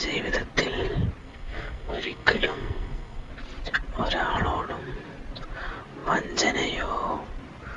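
A person whispering in soft, breathy phrases with short pauses between them.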